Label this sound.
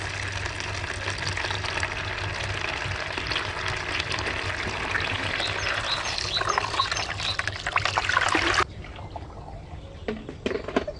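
pouring water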